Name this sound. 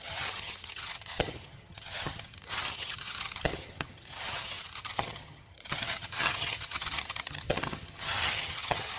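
fireworks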